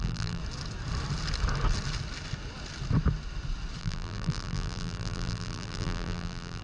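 Horseshoe Falls pouring over its brink: a steady, heavy rush of falling water. Wind buffets the microphone in gusts, strongest about two and a half seconds in.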